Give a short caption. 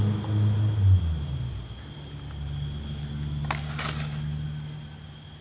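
Bonsai training wire being handled and bent around the branches of a ficus bonsai: scattered clicks, scrapes and short rattling clusters of wire.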